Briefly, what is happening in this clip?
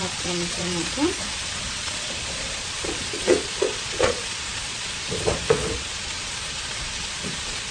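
Bottle-gourd skin strips, green peas and broccoli frying in a pan.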